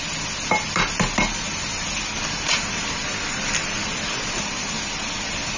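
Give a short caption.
Kitchen knife chopping on a cutting board.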